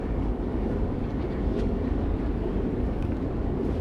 Wind power tower, In the parking lot
Zoom H2n MS+XY